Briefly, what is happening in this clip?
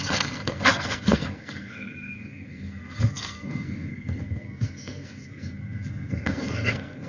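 Cardboard packaging handled by hand.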